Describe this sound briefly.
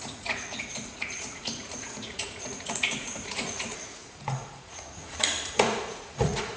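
ISO 46 hydraulic oil being poured from a 5-gallon bucket's built-in spigot into a car lift's hydraulic reservoir.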